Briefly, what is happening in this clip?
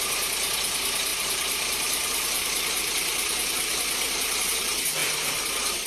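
Foton dump truck's diesel engine running steadily while the dump box's hydraulic hoist is tested raising and lowering.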